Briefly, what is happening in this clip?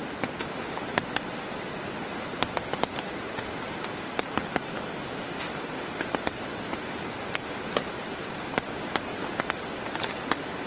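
Steady rain falling on a tent, a hiss with scattered sharp ticks of single drops.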